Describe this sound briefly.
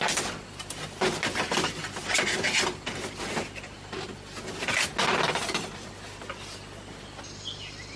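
Thin bamboo strips clicking, rustling and scraping against each other as they are bent and woven by hand into a round hen coop. The sound comes in irregular clusters.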